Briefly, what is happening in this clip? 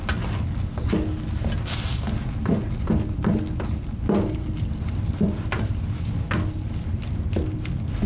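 Food sizzling in a frying pan, with a utensil knocking and scraping against the pan as it is stirred.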